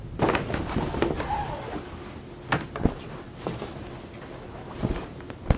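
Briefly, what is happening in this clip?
Newly bought clothes being unpacked and handled: fabric rustling, with a few sharp clicks and knocks from the plastic hangers and the paper shopping bags.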